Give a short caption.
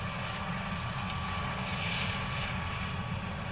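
John Deere S670 combine harvester running steadily under load while harvesting corn: a continuous engine and machinery drone with a thin steady whine and a surging hiss, broken by a few brief thumps.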